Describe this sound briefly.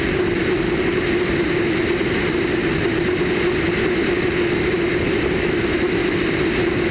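Cessna 152's four-cylinder Lycoming engine and propeller running at a steady drone in flight, heard from outside the cabin with the rush of airflow over the microphone.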